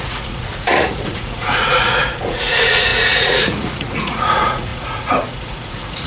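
A man breathing hard, with long forceful exhalations, as he lifts a barbell into a curl at the start of a set; a sharp click about half a second in.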